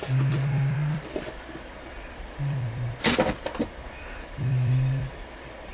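A man humming three short low notes, the middle one sliding down a little. About three seconds in there is a brief sharp clatter of a cardboard box and card holder being handled.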